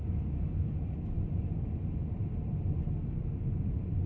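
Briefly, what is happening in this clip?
Steady low rumble of a car in motion on a highway, heard from inside the cabin.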